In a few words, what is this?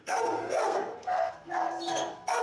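dog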